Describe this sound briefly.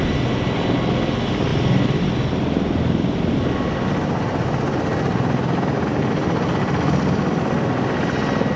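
CH-53E Super Stallion heavy-lift helicopter running, a steady drone of rotor and turboshaft engines with a faint high turbine whine.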